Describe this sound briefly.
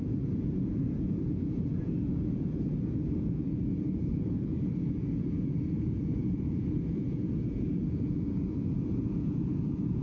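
Jet airliner cabin noise in flight: a steady low rumble of the engines and rushing air, even and unchanging throughout.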